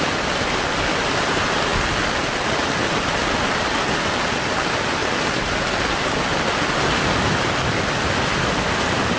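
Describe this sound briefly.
Heavy rain falling, a steady, even hiss with no let-up.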